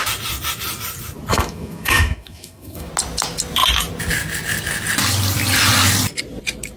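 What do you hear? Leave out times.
Water from a handheld shower head running over a dog in a bathtub, with a few sharp knocks and splashes against the tub.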